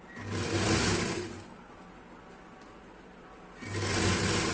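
Industrial sewing machine running in two short bursts of stitching, each about a second and a half long, as a half-inch seam is sewn along the fabric.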